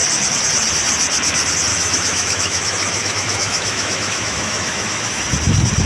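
Steady high-pitched drone of insects in the trees. A low rumble comes in near the end.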